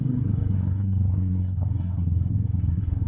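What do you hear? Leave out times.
Royal Enfield motorcycle engine running steadily at low road speed, a rhythmic exhaust note throughout.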